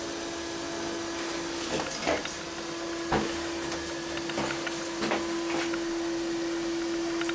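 Balterley toilet cistern refilling after a flush: the fill valve gives a steady hum over a faint hiss of water, with a few light knocks.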